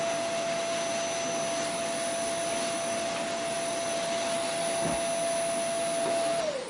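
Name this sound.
vacuum cleaner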